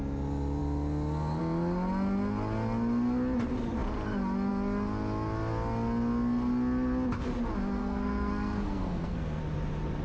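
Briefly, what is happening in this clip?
Naturally aspirated H2B-swapped Honda Civic EG four-cylinder engine heard from inside the cabin while driving.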